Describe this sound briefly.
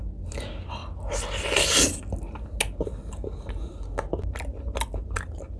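Close-miked eating of braised pork leg.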